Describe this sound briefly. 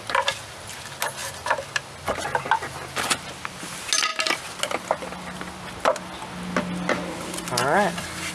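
Irregular metallic clicks, taps and scrapes of hand tools and loose parts as the silicone-sealed timing cover is worked off a GM 3800 V6 engine.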